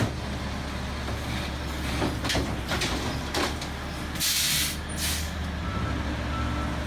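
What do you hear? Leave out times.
Peterbilt garbage truck with an Amrep automated side-loader arm running at the curb while it empties carts: a steady low diesel hum with repeated knocks and bangs of carts being tipped and trash falling into the hopper.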